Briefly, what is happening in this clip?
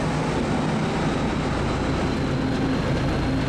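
Class 31 and Class 73 diesel locomotives, both with English Electric engines, working in multiple under power as they approach and pass: a heavy, steady engine drone that grows slightly louder.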